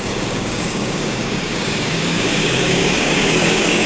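Steady rumble of a motor vehicle's engine, growing slowly louder.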